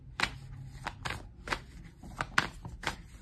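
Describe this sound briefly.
A deck of oracle cards shuffled by hand: two single taps.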